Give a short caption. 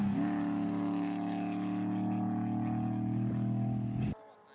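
Historic rally cars driven flat out past the roadside, among them a 1978 5-litre Mercedes V8: engines held at high revs with their pitch shifting as they change gear, and tyres sliding on loose gravel.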